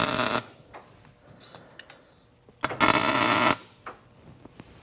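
Two tack welds with a Miller MIG welder on 1-3/4 inch steel tubing: two short bursts of the arc, each under a second and starting with a sharp click, about three seconds apart.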